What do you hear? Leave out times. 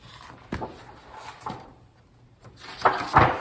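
Hardcover picture book being handled and its page turned: faint taps and paper rustles.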